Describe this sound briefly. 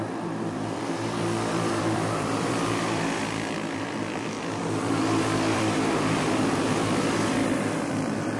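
A pack of racing karts' engines running at speed on a dirt oval, getting louder as the karts pass close by and fading as they run down the track, several times over.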